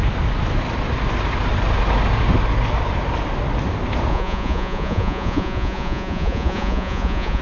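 Steady rush of wind over the microphone of a moving bicycle, mixed with street traffic noise.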